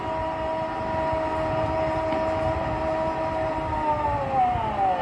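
A sports commentator's drawn-out goal cry, one long note held for about four and a half seconds that slides down in pitch near the end, over a steady stadium crowd roar.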